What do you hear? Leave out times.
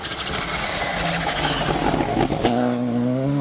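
Rally cars at full speed on a special stage. A car comes up the lane and brakes, with a burst of sharp pops and crackles on the overrun.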